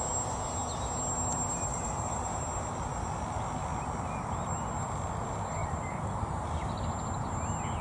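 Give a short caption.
Distant electric RC plane flying high.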